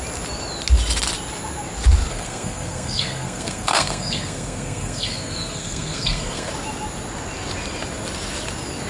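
Garden ambience: a steady high insect drone, with a bird giving four short falling calls about a second apart in the middle. There are a couple of low thumps early on and one sharp click about four seconds in.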